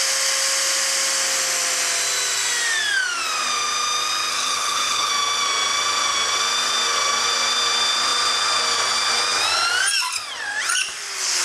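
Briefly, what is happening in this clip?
Handheld electric drill in a drilling stand boring a leg hole into a wooden stool seat.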